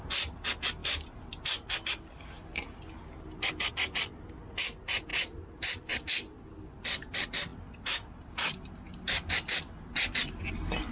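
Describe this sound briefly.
Aerosol brake and clutch cleaner sprayed onto a brake caliper bracket in many short spurts, quick hisses coming in clusters of two or three.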